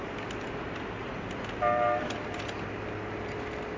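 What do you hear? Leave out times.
Steady city street traffic noise.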